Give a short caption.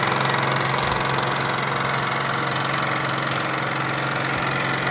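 Steady mechanical hum of a small machine at a constant pitch.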